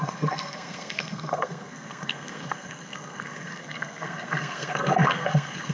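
Muffled underwater ambience heard from a submerged camera, with scattered small clicks and crackles, and a burst of bubbling about five seconds in as a free-diving spearfisher rises toward the camera trailing air bubbles.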